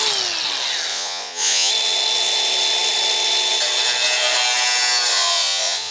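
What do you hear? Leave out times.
Cordless drill drilling in three long runs, its motor giving a steady whine. The first run winds down in pitch as the trigger is let off.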